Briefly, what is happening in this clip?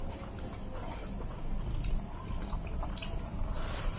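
People eating rice and curry by hand: chewing and lip sounds, with soft clicks of fingers and food against steel plates. Under it runs a steady, high-pitched, evenly pulsing trill, like a cricket chirring.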